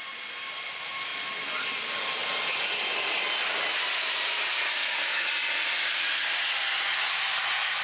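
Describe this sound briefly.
Airbus A321neo turbofan engines at takeoff power as the airliner rolls past on its takeoff run.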